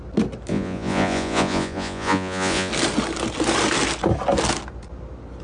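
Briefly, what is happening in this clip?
Cardboard LEGO set box handled.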